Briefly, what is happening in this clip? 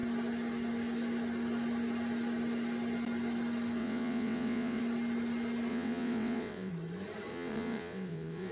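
Power drill spinning a rotary dryer-vent cleaning brush through the duct.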